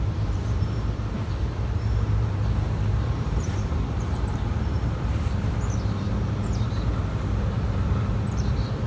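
Birds chirping now and then, a handful of short, high, falling chirps, over a steady low hum.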